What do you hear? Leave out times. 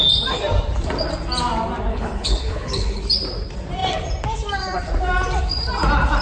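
Family badminton doubles rally in a gym hall: repeated sharp racket strikes on the shuttle and footfalls on the wooden court floor, with players' voices and calls throughout.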